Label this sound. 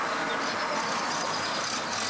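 birds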